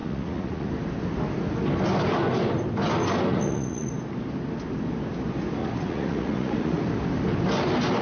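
Cars driving off a car ferry's loading ramp over a steady low rumble, with a swell of tyre and engine noise as a car passes about two seconds in and again near the end. A brief high squeak about three and a half seconds in.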